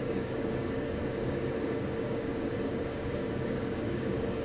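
Steady whirring hum of a small electric fan, with a constant mid-pitched tone running through it.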